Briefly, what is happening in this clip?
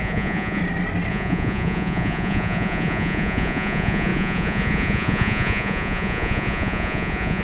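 A diesel locomotive passes close by hauling a passenger train.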